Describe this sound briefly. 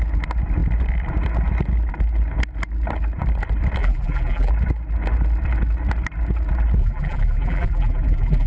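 Loud, steady rumble of wind and ride noise on a mountain bike's camera microphone as the bike runs over rough, wet trail, with small knocks from the bumps.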